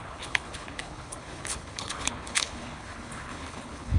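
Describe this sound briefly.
A plastic nursery bag being opened and pulled off a rose plant's soil root ball: scattered light crackles and clicks.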